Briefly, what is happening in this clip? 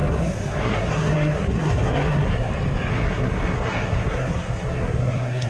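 A low engine drone that falls slowly in pitch as it passes by, over the wash of water stirred by wading.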